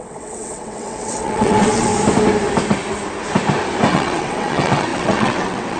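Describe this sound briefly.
Two trains crossing on adjacent tracks.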